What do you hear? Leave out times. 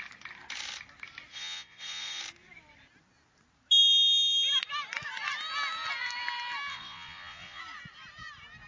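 High-pitched voices of players calling and shouting across a football pitch.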